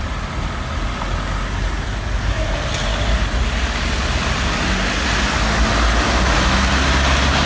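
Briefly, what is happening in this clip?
Road traffic on a rain-wet road: a steady hiss of tyres over a low rumble, swelling as a vehicle comes close.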